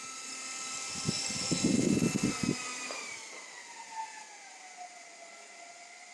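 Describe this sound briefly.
Electric motors and rotors of a Walkera Dragonfly 4#1 micro RC helicopter whining.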